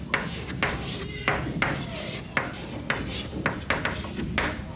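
Chalk writing on a blackboard: about a dozen short scratching strokes and taps, irregularly spaced, over a faint low hum.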